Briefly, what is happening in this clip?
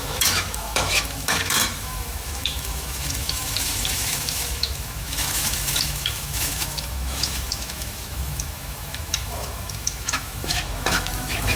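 Metal spatula scraping and clicking against a steel wok while minced garlic fries in hot oil, with many sharp taps over a soft sizzle.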